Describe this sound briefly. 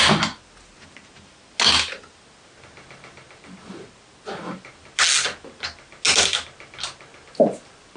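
Scattered sharp clicks and knocks of metal on wood as steel ball-bearing drawer slides are handled and fitted onto a plywood board with pliers.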